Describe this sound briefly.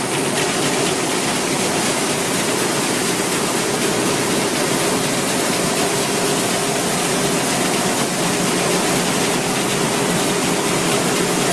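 Coffee-processing machinery running steadily: a motor-driven perforated metal sorting screen with coffee beans pouring onto it from a chute. A constant mechanical hum under the hiss and rattle of the beans.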